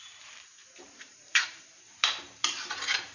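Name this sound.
stirring pan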